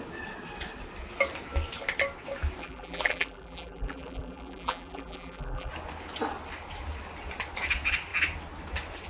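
Cats crunching dry kibble from stainless steel bowls: a scatter of short, crisp clicks, with a few brief animal calls in the first couple of seconds.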